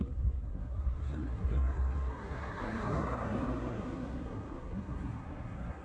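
A vehicle passing on the road: its noise swells to a peak about two and a half seconds in and then fades. Beneath it a deep rumble cuts off about two seconds in.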